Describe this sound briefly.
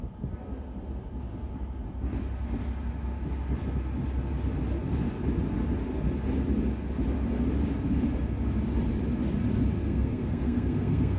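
Diesel-hauled passenger train pulling out, Mk4 coaches rolling past with steady wheel-on-rail noise, and a Class 67 locomotive propelling at the rear.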